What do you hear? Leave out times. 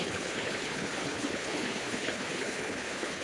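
Small forest river flowing: a steady, unbroken babbling rush of water.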